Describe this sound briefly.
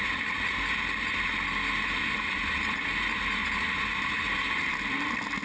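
Dune buggy engine running under way over sand, its pitch rising and falling.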